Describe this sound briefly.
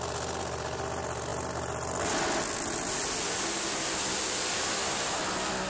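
Drag-racing Corvette's engine running steadily at the starting line.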